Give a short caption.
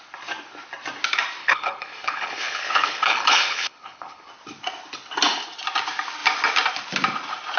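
Workshop sounds of an old wooden chair being taken apart: irregular knocks, scrapes and clicks of the wooden frame, metal brackets and hand tools.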